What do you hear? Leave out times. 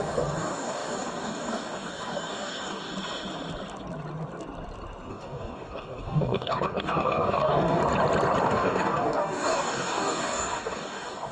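Slow breathing through a scuba regulator, about three breaths.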